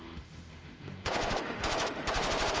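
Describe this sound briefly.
HK-93 rifle in 5.56 firing rapid strings of shots.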